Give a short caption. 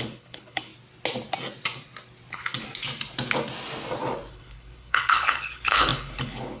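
Plastic clicks, knocks and rustles of a headlamp's battery box and fabric headband being handled, as rechargeable cells are fitted into the box and its lid is closed. The clicks come irregularly, with short bursts of rustling between them.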